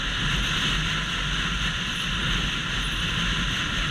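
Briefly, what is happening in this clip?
Wind blast roaring over a helmet-mounted action camera while riding a Bajaj Pulsar RS200 motorcycle at road speed, with the bike's single-cylinder engine running underneath.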